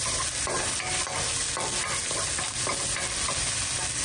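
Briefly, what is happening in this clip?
Minced garlic and ginger sizzling in hot oil in a wok, crackling steadily, while a wooden spoon stirs and scrapes them across the pan.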